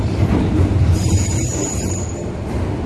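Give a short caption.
MTR M-train (Metro-Cammell electric multiple unit) running between stations, heard from inside the carriage: a steady rumble of wheels and running gear.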